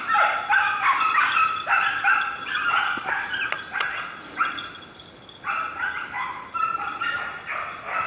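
Hounds giving tongue while pursuing wild boar: a run of repeated barks and bays, easing off briefly about halfway and then picking up again. Two sharp clicks a few tenths of a second apart come a little before halfway.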